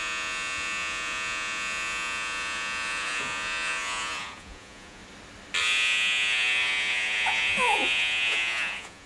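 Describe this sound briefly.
Small cordless electric pet clipper running steadily while trimming a puppy's paw and belly fur.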